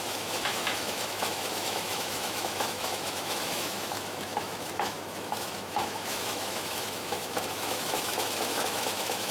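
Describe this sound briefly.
Crispy-fry flour batter being beaten in a ceramic bowl.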